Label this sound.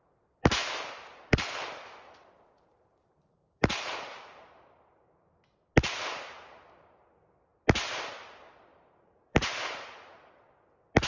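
pistol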